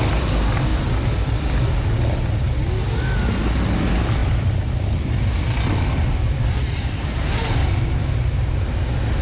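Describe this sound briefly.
Many motorcycle engines running together as a long procession of motorcycles rides past, a steady low rumble.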